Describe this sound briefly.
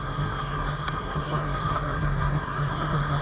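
Suzuki Intruder VS700's V-twin engine running steadily, a constant drone with no clear change in speed.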